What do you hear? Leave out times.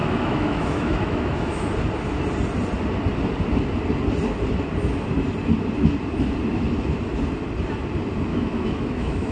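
Indian Railways passenger coaches of the Aronai Express rolling past close by: a steady, loud rumble of wheels on rail.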